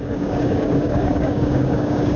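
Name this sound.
rumble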